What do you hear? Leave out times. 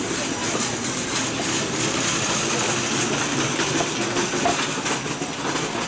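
Kitchen knife slicing boiled pork on a wooden cutting board: a long run of quick, uneven knocks of the blade on the board, over a steady hiss and busy market noise.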